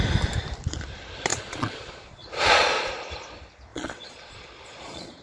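A single heavy breath blown out about two and a half seconds in, rising and then fading, with a few soft knocks and light rustling around it.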